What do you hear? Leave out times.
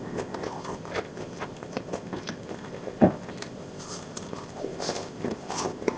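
Close-miked biting and chewing of a mandarin orange danish, its flaky pastry crackling and crunching in irregular bites throughout.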